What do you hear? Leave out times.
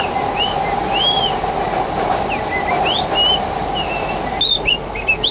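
Quick, short whistled notes, many of them arching up and back down, over the steady rumble of a moving subway car.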